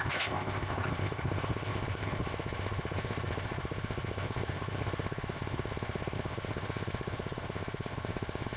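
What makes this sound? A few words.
small engine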